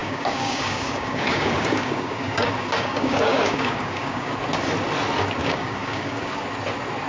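Steady rumbling background noise, with a few clicks and a louder rustle about three seconds in as the phone camera is handled and swung around.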